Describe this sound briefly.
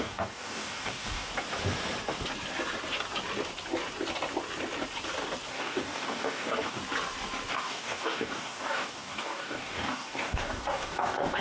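Dry hay rustling and crackling as it is handled and pulled from a sack.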